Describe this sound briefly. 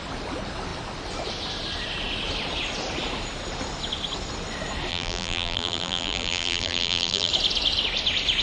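Outdoor garden ambience: small birds chirping and trilling in several bouts over a steady background hiss.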